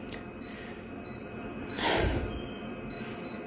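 Office photocopier's touchscreen giving several short, high beeps as its on-screen settings buttons are pressed. A breath near the microphone, the loudest sound, comes a little after one and a half seconds in.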